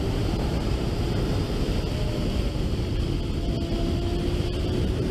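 Sport motorcycle engine running at steady road speed, its pitch drifting gently up and down, half buried under heavy wind rush on the onboard camera microphone.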